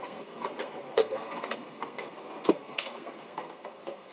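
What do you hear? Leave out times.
Rain during a thunderstorm, heard through a window: a faint steady hiss with irregular drops ticking on the glass and frame.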